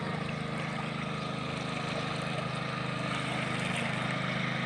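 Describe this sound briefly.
Small boat's engine running steadily across open water: an even low drone that grows slightly louder.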